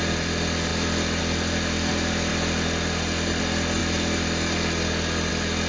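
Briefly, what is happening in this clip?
Riding lawn tractor's engine running at a steady speed as the tractor drives along, an even drone that does not change.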